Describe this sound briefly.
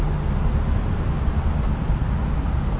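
Road traffic on a city street: a steady low engine rumble.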